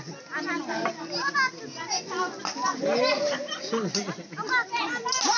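Many voices of players and onlookers calling and shouting over one another, with one sharp knock just after the start and a louder burst of voices shortly before the end.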